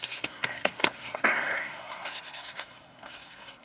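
Scattered dry clicks and knocks, with a short rustling scrape about one and a half seconds in, as sticks and debris on a barn floor are shifted.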